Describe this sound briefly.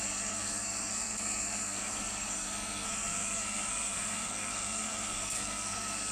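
Steady whirring hum of the diode laser engraver's cooling fans and air-assist pump running.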